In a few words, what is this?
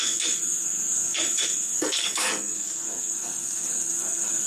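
metal tools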